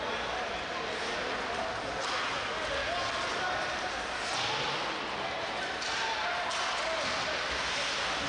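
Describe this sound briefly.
Ice hockey game heard from the stands: crowd chatter and calls over the knocks of sticks and puck on the ice and boards.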